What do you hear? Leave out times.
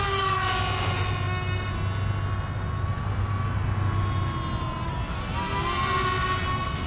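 Small electric RC foam model plane (a C-17 Globemaster III replica) whining in flight, its motor and propeller note sliding up and down in pitch.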